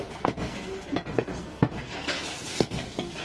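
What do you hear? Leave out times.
A butcher's long knife chopping and cutting mutton on a wooden chopping block.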